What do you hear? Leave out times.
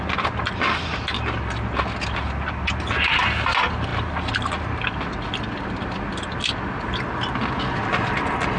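Eating sounds from a takeout burrito bowl: a fork clicking and scraping in the bowl, and chewing, as sharp scattered clicks and short scrapes.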